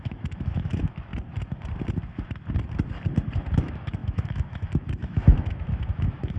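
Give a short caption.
Black-powder muskets firing in a continuous ragged crackle.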